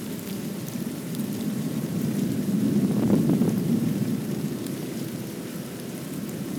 Silwood Park, Ascot, UK - Wasps' nest
A wasps' nest in the base of a fallen tree, near a road, and under a Heathrow airport flight path. Recorded on a Sony PCM-M10 with Naiant stereo lavaliere mics lowered close to the nest.
31 August 2016